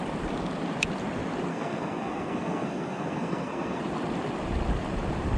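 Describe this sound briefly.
Steady rush of a mountain creek flowing.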